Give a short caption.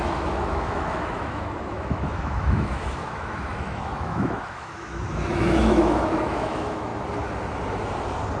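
Highway traffic: a steady wash of tyre and engine noise from cars and trucks, swelling as individual vehicles pass close by several times.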